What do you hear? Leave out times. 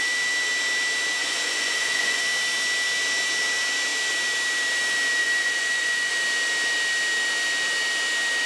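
Rolls-Royce Marine Spey gas turbine running: a loud, steady rushing roar with high whining tones on top.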